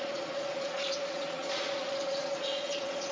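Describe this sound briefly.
CNC lathe running a drilling cycle on metal.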